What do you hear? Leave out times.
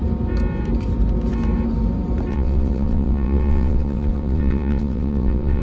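Airbus A320neo cabin noise while taxiing: a steady low rumble from the engines at idle and the rolling airframe, with a low hum and on-and-off higher tones over it.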